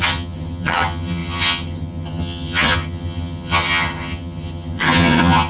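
Chopped iceberg lettuce being scooped and scraped from a wooden cutting board into a plastic bowl, with knife knocks on the board. It comes as a string of short rustles and knocks: a sharp knock about two and a half seconds in and a longer, louder scrape near the end.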